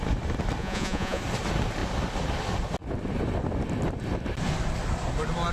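Moving Indian Railways passenger train heard from an open coach window: a steady rumble of wheels on the track with wind rushing onto the microphone. The sound breaks off for an instant about two and a half seconds in, then carries on.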